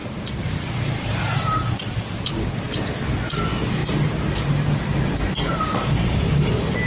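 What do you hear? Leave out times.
A cat chewing pieces of spiced chicken, with irregular sharp clicks and smacks of its teeth and tongue.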